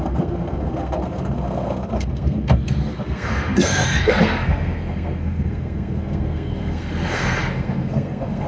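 Diesel car engine running with road noise, heard from inside the cabin while driving: a steady low hum, a few sharp clicks about two and a half seconds in, and several brief swells of noise.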